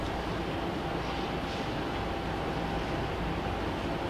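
Steady low rumble and hiss of room noise, with a faint steady hum.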